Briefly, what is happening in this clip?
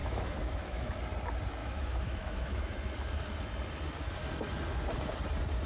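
Off-road vehicle driving slowly over a rough, stony dirt track: a steady low rumble of engine and tyres, with scattered small knocks and rattles from stones and the body.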